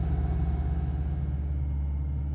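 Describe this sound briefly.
Fishing boat's engine running steadily under way, a loud low drone.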